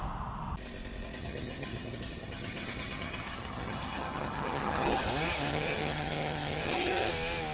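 Chainsaw running high up in a tree while it cuts off branches. About five seconds in, the engine pitch rises and wavers up and down as the saw works through the wood.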